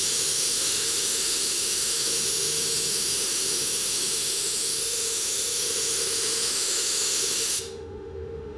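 Gravity-feed automotive spray gun laying clear coat, its compressed air giving a steady hiss that cuts off suddenly near the end as the trigger is released.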